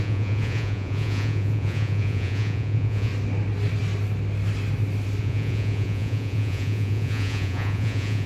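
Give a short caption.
Automatic tunnel car wash running, heard through a window: a steady low machine hum from its motors and pumps.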